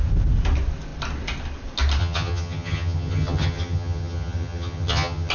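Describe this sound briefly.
Computer keyboard typing.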